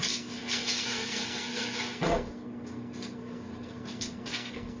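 Lidded stockpot of popping popcorn shaken on a gas burner, the kernels rattling inside, then set back down on the grate with a loud clunk a little over two seconds in; a few scattered pops follow.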